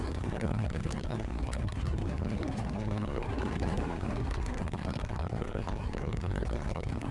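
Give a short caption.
CX-20 quadcopter's motors and propellers running steadily in flight, a loud, unbroken hum heard close from the camera carried on the drone, with wind rushing over its microphone.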